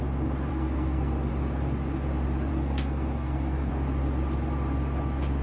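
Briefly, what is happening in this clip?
UP Express diesel multiple-unit train running, heard from inside the passenger car: a steady low rumble and hum.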